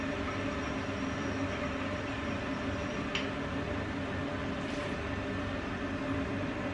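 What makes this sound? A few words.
kitchenware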